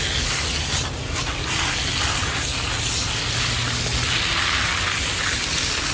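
Steady low outdoor background hiss, with soft rustles of kale leaves being handled.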